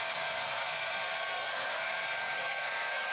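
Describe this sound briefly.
HO scale model trains running past: a steady whirring hum from the locomotive motors and wheels rolling on the track.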